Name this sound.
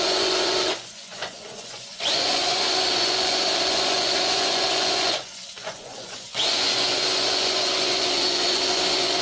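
drain cleaning machine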